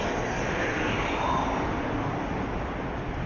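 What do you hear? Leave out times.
Road traffic on a multi-lane city street: a steady wash of engine and tyre noise that swells now and then as vehicles pass.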